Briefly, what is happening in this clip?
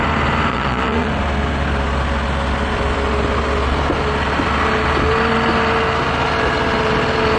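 John Deere 750L crawler dozer's diesel engine running steadily under load as it digs at a mesquite stump.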